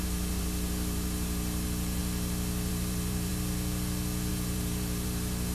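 Steady low electrical hum with a buzz of overtones, under a layer of static hiss, like the noise of an old analog video tape.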